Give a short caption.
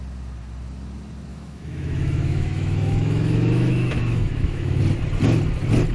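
Large motorcycle engine, an Indian Challenger's V-twin, running while the bike is ridden.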